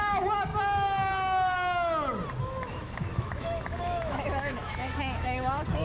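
A voice calling out one long drawn-out word that slides down in pitch at the end, followed by scattered spectator voices.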